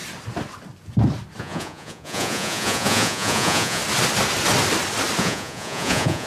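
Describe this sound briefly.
Belongings being handled and packed by hand: rustling of cloth and other items.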